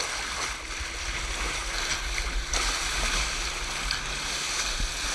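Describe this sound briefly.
Water rushing and splashing against a towed wakeboard, with wind buffeting the action-camera microphone.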